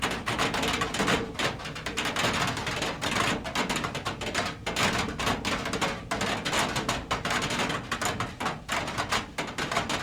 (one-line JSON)
{"title": "Lithuania, Utena, raindrops on balcony", "date": "2011-05-23 12:20:00", "latitude": "55.51", "longitude": "25.59", "altitude": "120", "timezone": "Europe/Vilnius"}